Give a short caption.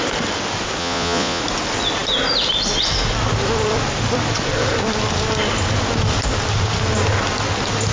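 Woodland songbird singing.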